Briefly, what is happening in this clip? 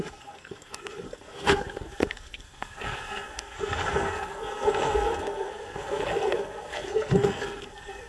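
Underwater sound recorded from a small remote-controlled diving robot: water gurgling and sloshing around the housing, with a steady hum from its motors and a few sharp knocks.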